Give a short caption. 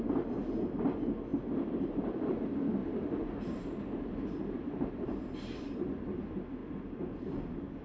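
Class 142 Pacer diesel railbus running along the line: a steady rumble of wheels and underfloor engine, with scattered sharp clicks and knocks from the track.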